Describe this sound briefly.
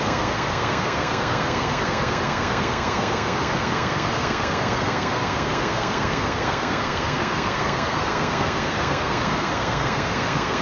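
Heavy rain falling hard on garden foliage and roofs, a steady, unbroken hiss.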